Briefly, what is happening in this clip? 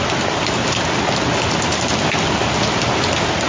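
Steady rain falling on plant leaves, heard as a constant hiss with many sharp individual drop taps.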